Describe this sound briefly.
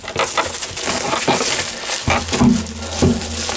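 Bubble wrap crinkling and rustling as a wrapped battery charger and its cables are handled and lifted out of a cardboard box, with a few light knocks.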